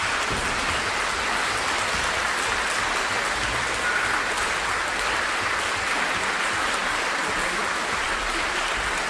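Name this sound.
audience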